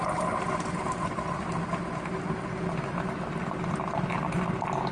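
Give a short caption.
Single-serve coffee maker brewing, a thin stream of coffee pouring into a ceramic mug with the brewer's bubbling.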